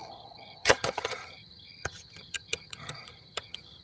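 Landline telephone being handled and dialled: a sharp click about a second in as the receiver is lifted, a few quick clicks after it, then scattered lighter ticks of keys being pressed, over a faint steady high hum.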